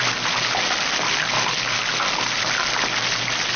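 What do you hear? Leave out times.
Whole scorpionfish (kasago) deep-frying in 160 °C oil in an iron frying pan, the oil sizzling and bubbling hard: the first fry of a double-fry.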